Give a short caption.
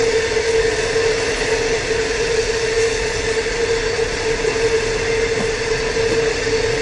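Loaded heavy-haul freight train's hopper wagons rolling past on steel rails: a steady, loud rolling noise with a constant mid-pitched whine.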